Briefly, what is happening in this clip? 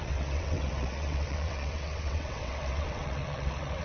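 Heavy diesel construction machinery running under load.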